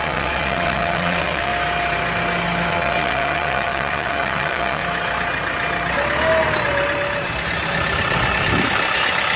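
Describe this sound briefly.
JCB 3DX backhoe loader's diesel engine running steadily.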